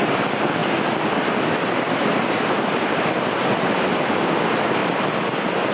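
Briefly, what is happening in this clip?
Hail and heavy rain hitting a pop-up tent canopy: a loud, dense, unbroken patter of hailstones.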